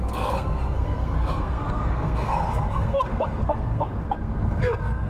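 Rimac Nevera's four electric drive motors whining under full-throttle acceleration, heard from the cabin: several pitches rise together as speed builds, over a steady low road and tyre rumble. The whine gives a spaceship-type sound.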